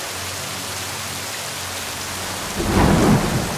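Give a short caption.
Steady heavy rain falling.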